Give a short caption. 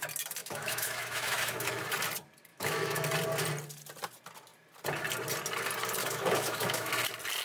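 Twin-shaft industrial shredder grinding up a printer: the plastic casing and metal frame crack, crunch and snap between the cutter discs over the machine's low hum.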